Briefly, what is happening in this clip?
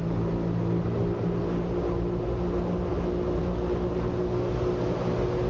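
Jungfrau cogwheel rack railway train running at steady speed: an even hum of several steady tones from its electric drive and rack gearing over constant running noise.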